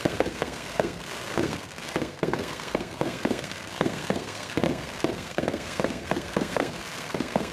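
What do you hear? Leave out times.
Aerial fireworks display: a dense, rapid barrage of shell bursts and crackle.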